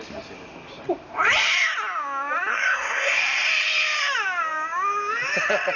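A man imitating a cat's caterwaul: one long, loud, drawn-out yowl that swoops up and down in pitch, with laughter breaking in near the end.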